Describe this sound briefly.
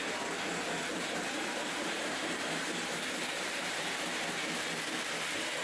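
Several Lionel model trains running on their track layout at once, giving a steady rumble and clatter of wheels on the rails.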